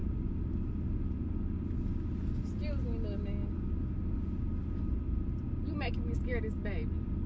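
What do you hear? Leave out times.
Road noise inside a moving car's cabin: the steady low rumble of engine and tyres.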